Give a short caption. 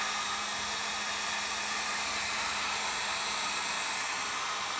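Handheld Wagner heat gun running steadily: a constant blowing hiss with a low hum underneath.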